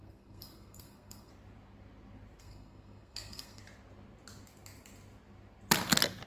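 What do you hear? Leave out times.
Small stationery items and their cardboard and plastic packaging handled close up: a scatter of light clicks, taps and rustles.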